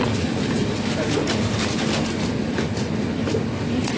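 Steady low background hum with a few faint, scattered clicks and knocks.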